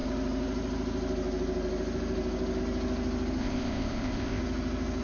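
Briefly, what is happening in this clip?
BMW R850R's air- and oil-cooled boxer twin engine idling steadily just after a cold start in freezing weather, running smoothly.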